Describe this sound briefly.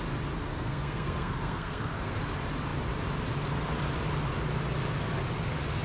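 Steady low hum and rumble of street traffic noise, with no distinct events standing out.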